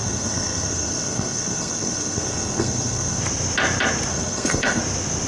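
Four short sharp clicks in two quick pairs, starting about three and a half seconds in, from a plastic inline fuel valve being handled and pushed into a rubber fuel hose. A steady high-pitched tone runs underneath.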